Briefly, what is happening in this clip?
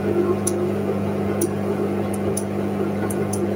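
Hoover front-loading washing machine running with wet laundry in the turning drum: a steady motor hum under a sloshing wash of noise.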